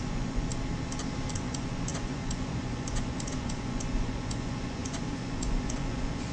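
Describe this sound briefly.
Computer mouse clicking at irregular intervals, scattered single clicks over a steady low hum.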